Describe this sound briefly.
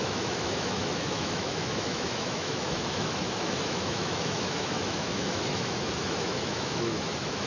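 Floodwater pouring over a reservoir's circular bell-mouth spillway and churning in the foam below: a steady rushing noise.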